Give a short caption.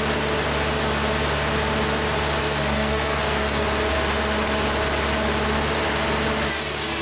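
Twin-Cut portable sawmill running steadily, its engine and circular blade humming.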